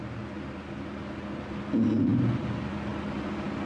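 A pause in speech: steady hiss and a low hum from the microphone line, with one short, low voice sound about two seconds in.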